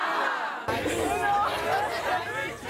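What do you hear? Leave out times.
A man's loud, drawn-out shouting, his voice wavering up and down in pitch.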